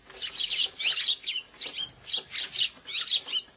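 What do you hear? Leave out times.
A flock of Eurasian tree sparrows chirping, many short high chirps overlapping in busy bursts with brief lulls, as the birds squabble over seed at a feeder.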